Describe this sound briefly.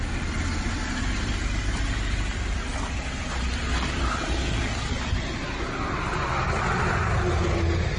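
Car engine idling close by, a steady low hum.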